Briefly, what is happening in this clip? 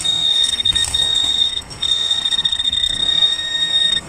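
Handheld Garrett pinpointer probe sounding a steady high-pitched tone in four stretches.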